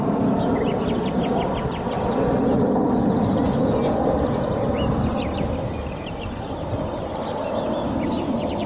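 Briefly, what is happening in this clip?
Twin-engine jet airliner flying overhead.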